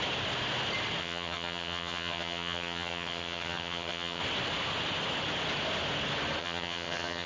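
Heavy rain pouring down and splashing on wet pavement, a loud, steady hiss.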